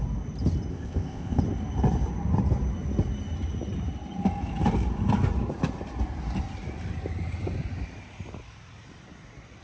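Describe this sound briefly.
Siemens Combino low-floor electric tram passing close by. Its wheels knock in an irregular run over points and crossings, with a steady rumble, a thin high whine and brief wheel squeals on the curve.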